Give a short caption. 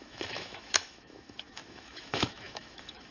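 Footsteps crunching in snow, a few irregular steps.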